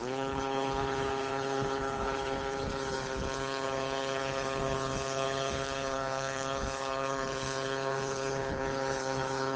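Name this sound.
generator engine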